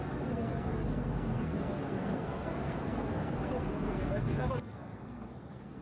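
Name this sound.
street crowd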